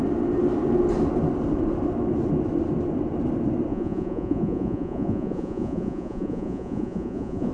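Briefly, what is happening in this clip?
Keihan 2200 series electric train heard from inside the car while running through a tunnel: a steady rumble of wheels on rail with motor hum.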